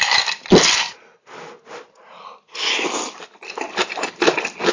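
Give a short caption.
A man gulping water from a glass several times.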